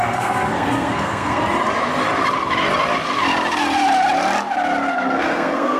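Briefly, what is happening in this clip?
Ford Mustang drifting, its rear tyres squealing in long, wavering screeches that bend up and down in pitch without a break.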